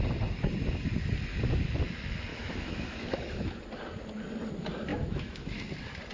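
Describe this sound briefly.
Mountain bike ridden along a dirt singletrack.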